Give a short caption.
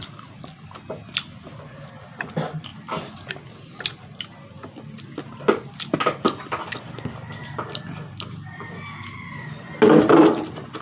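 Close-up wet eating sounds from a person eating chicken feet adobo and rice by hand: scattered short smacks and clicks of chewing and lips.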